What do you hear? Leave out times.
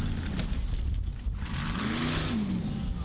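Formula Offroad hill-climb buggy's engine revving hard, its pitch repeatedly rising and falling as the throttle is worked on a steep gravel climb.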